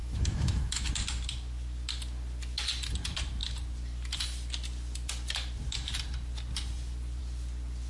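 Typing on a computer keyboard: scattered key clicks in irregular bunches, over a faint steady low hum.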